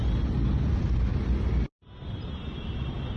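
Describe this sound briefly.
Steady street traffic of motor scooters and cars at a city junction, with short high-pitched toots now and then.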